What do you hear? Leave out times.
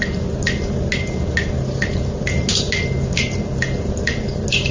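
Water dripping fast.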